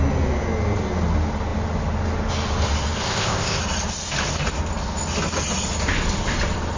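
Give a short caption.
Cabin noise of a moving trolleybus: steady running rumble.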